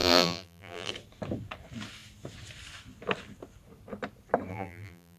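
A short rustle as a phone is handled and set down against rock, then faint scattered scuffs and clicks as a person steps about on the rock.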